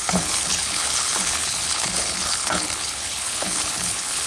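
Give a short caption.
Tomatoes, onion and ginger sizzling in hot oil in a nonstick frying pan while a wooden spatula stirs them, with a few light knocks of the spatula against the pan.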